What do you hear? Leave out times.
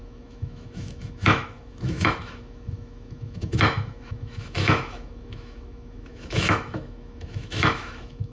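Kitchen knife chopping onion, zucchini and shiitake mushrooms on a wooden cutting board.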